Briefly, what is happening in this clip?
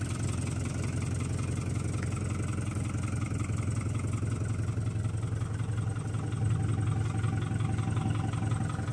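Ford New Holland 4835 tractor's four-cylinder diesel engine idling steadily.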